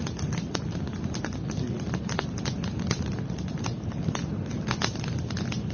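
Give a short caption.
Wood campfire crackling: dense, irregular sharp pops and snaps from the burning logs over a steady low rush.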